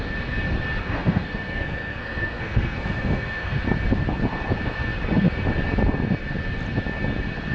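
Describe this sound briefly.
F-4EJ Kai Phantom IIs' J79 turbojet engines running as the jets taxi: a steady high whine over a low rumble.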